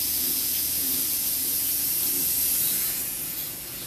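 Steady hiss of compressed air from the pneumatic lines and fittings that hold the clutch packs and bands of a running Ford C4 transmission model, with a faint hum beneath; the hiss drops off about three seconds in.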